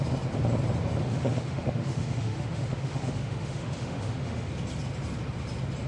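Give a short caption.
Cummins ISL9 diesel engine of a NABI 40-SFW transit bus running under way, heard on board as a steady low drone.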